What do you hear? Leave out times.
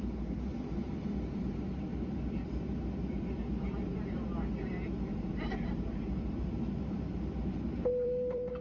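Cabin noise of a Boeing 737-700 taxiing slowly at idle, heard from a window seat beside the engine: a steady low hum of the CFM56 turbofan and air.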